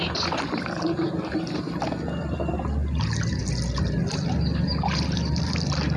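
Paddle strokes in calm water: water trickling and dripping off the paddle blade beside a wooden boat's hull, over a steady low rumble and a few small knocks.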